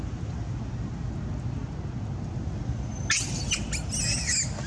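Macaque monkeys give a burst of shrill, high-pitched squeals with rising and falling pitch. It starts about three seconds in and lasts nearly two seconds, over a steady low outdoor background noise.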